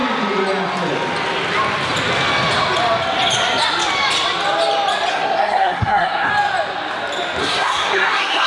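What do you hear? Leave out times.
Live basketball game sound in a large gym: many overlapping voices from players and spectators shouting and chattering.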